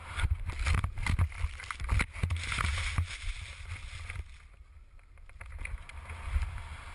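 Wind buffeting a helmet-mounted GoPro camera's microphone as a skier rides through deep powder, with rushing snow and a run of sharp knocks and hits through the first three seconds. It eases off, then swells again before cutting off near the end.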